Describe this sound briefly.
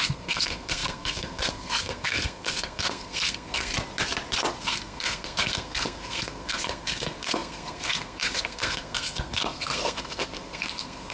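A deck of tarot cards being shuffled by hand.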